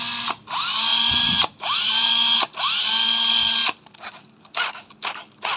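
Cordless drill motor run in repeated trigger pulls: four runs of about a second each, each whining up to speed at the start, then several short blips and one last run near the end. The drill is being run on a used Hitachi 14V battery pack to test it.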